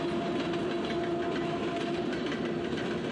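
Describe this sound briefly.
Diesel freight locomotive air horn, several notes sounding together, over the rumble of a passing train.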